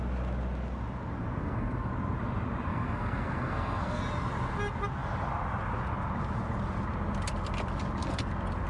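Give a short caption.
Big-turbo Mitsubishi Lancer Evolution X's turbocharged four-cylinder engine droning steadily in the cabin at cruising speed, with road and wind noise.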